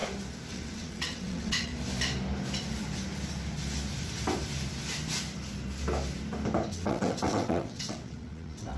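Metal drum-kit hardware being unwrapped and handled: plastic bags rustling and the light clinks and clacks of small metal parts knocking together, with a quick cluster of sharp clicks near the end.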